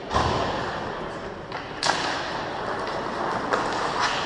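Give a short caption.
Ice hockey play in an echoing arena.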